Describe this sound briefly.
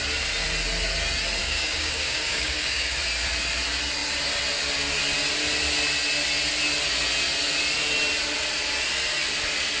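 J Perkins Twister toy quadcopter hovering, its four small electric motors and propellers giving a steady, high-pitched buzzing whine.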